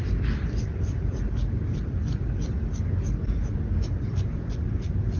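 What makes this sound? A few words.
razor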